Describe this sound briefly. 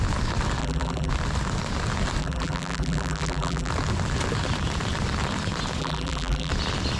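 Steady rain falling on wet pavement and puddles: an even hiss made of many fine drop ticks, with a low rumble underneath.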